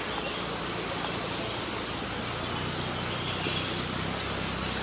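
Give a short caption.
Outdoor ambience: a steady hiss under a continuous high-pitched insect drone.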